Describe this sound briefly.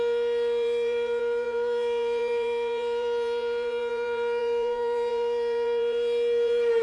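Sentry 10V eight-port electromechanical fire siren sounding a wail.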